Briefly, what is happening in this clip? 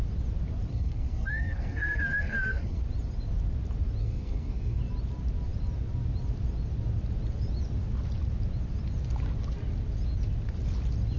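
Outdoor waterside ambience: a steady low rumble.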